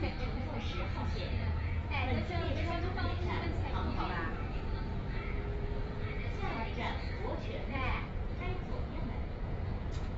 Yangpu District, Shanghai - Line 10 (Shanghai Metro)
from Wujiaochang station to Siping Road station, Binaural recording, Zoom H6+ Soundman OKM II